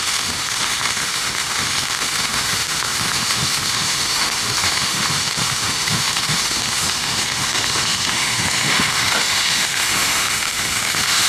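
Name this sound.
frying meat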